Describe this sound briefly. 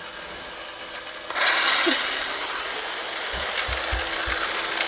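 K'nex roller coaster running: a steady mechanical rattle of plastic parts with a faint steady hum underneath.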